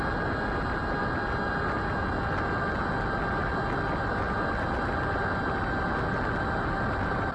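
Brushless motor and 8x4.5 propeller of a small fixed-wing FPV plane whining steadily in flight, heard from the onboard camera under heavy wind rush. Near the end the whine steps slightly lower in pitch.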